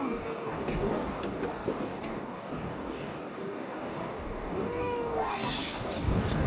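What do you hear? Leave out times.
River water rushing steadily around a floating inflatable dock.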